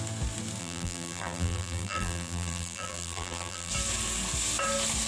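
Beef chunks frying and sizzling in freshly added oil in a metal pot while being stirred with a wooden spoon. The spoon knocks and scrapes against the pot several times, and the sizzle grows louder as the oil heats. This is the browning stage after the boiling water has cooked off.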